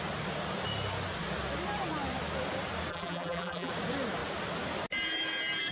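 Steady rush of a stream pouring over rocks below a waterfall, with faint voices of people in the water. About five seconds in it cuts off suddenly and a shrill steady tone starts.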